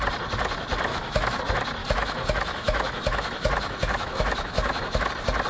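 A 1927 Reilstad 3 hp single-cylinder four-stroke petrol engine with overhead valves is running steadily, firing with an even, regular beat.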